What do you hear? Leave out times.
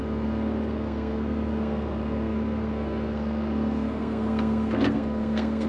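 Excavator's diesel engine running steadily under hydraulic digging load, heard from inside the cab.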